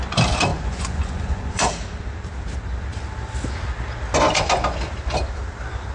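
Several sharp metal clanks and knocks from a Norwood HD36 portable bandsaw mill being worked, with a cluster of them about four and a half seconds in, over a low steady rumble.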